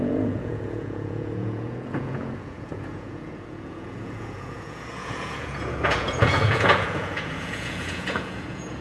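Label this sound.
garbage truck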